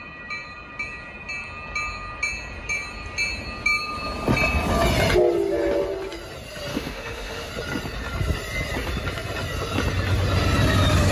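A grade-crossing bell dings about twice a second. About four seconds in, an Amtrak passenger train's horn sounds briefly, its pitch dropping as the locomotive passes. Then the passenger cars rumble and clatter by at speed, louder near the end.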